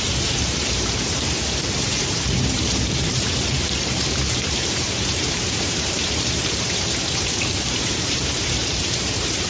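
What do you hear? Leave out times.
Steady rain falling.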